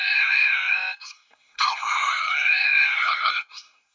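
A large dog howls in two long, high calls. The second call starts about one and a half seconds in, rises, then wavers and breaks off. It is the dog's protesting, talking-back howl at something it doesn't like.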